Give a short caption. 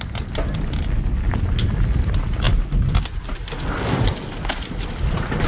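Mountain bike riding down a dirt singletrack: a heavy low rumble of tyres and wind buffeting the microphone, with irregular clicks and rattles from the bike's chain and frame over roots and bumps.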